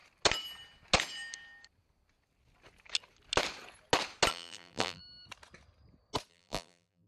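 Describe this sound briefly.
Pistol shots fired in several quick strings, with steel plate targets ringing briefly after some of the hits.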